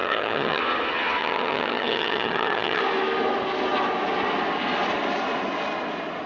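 Four-engined Airbus A340 airliner climbing out after takeoff, its jet engines at takeoff thrust: a loud, steady rushing noise with whining tones in it, fading a little near the end.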